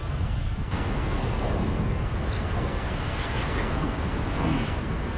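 Steady wind buffeting the microphone over waves washing and breaking against a rocky shoreline.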